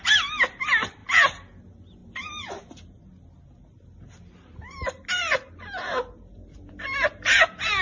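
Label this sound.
fennec fox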